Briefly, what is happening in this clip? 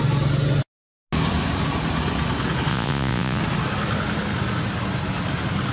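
Steady, loud, low rumbling background noise.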